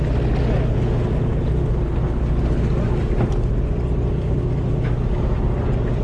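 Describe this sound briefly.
A boat's engine running steadily at low revs, a constant low hum, with water washing against the hull in two swells.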